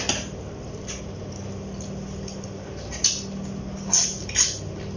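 Eating sounds: a few short smacks and clicks from chewing and handling food, heard over a steady low hum.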